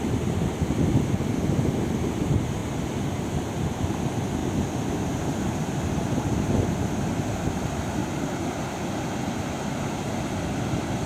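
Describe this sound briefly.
Waterfall cascading over stepped rock ledges.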